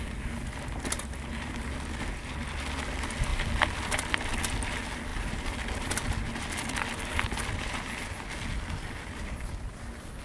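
Crunching and scattered sharp clicks and rattles of travel over a rough sand-and-gravel dirt track, with a low wind rumble on the microphone.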